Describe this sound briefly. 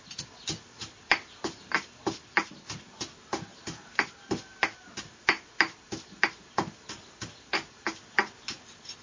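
A pestle pounding in a stone mortar.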